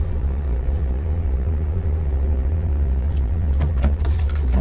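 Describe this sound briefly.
MAN TGX truck running on the road: a steady low engine and road drone with a faint on-and-off whine and a few light clicks.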